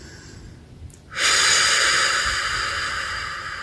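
A woman's deep meditative breath: a soft inhale, then a long breathy exhale that starts sharply just under one and a half seconds in and slowly tapers off.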